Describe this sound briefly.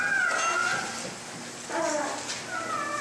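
A young child's voice in the congregation: three short, high-pitched whining or babbling calls, the first one longest, with pauses between them.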